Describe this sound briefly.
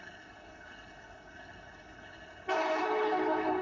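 Nathan K5LLA five-chime air horn on an approaching SD70ACe diesel locomotive sounding a series of blasts.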